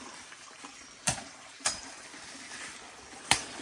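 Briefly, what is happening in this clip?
Machete chopping through undergrowth.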